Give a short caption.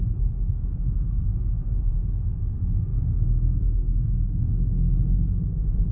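Low, steady rumble of the Cupra Formentor 310's turbocharged 2.0-litre four-cylinder engine and tyre noise, heard from inside the cabin as the car drives along at low speed, with a few faint clicks from the cabin.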